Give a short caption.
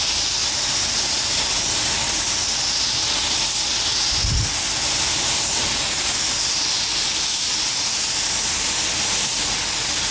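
Compressed-air paint spray gun hissing steadily.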